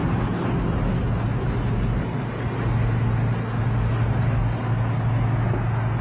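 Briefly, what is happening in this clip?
Road and engine noise heard from inside a moving car's cabin at highway speed.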